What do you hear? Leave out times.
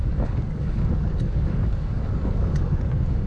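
Wind buffeting the microphone of a bike-mounted camera: a steady low rumble with scattered faint clicks.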